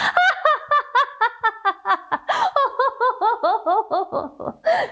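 A woman doing an exaggerated hyena-style laugh: rapid high 'ha' pulses, about five a second, in runs that slide down in pitch. There is a breathy gasp near the end.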